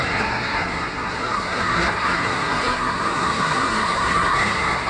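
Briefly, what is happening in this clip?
A New York City subway train pulling into an underground station: a steady rumble of wheels on rail with a motor whine that falls steadily in pitch as the train slows to stop.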